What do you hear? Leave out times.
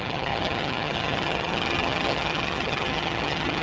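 Diesel locomotive hauling a train of coaches past on the adjacent track.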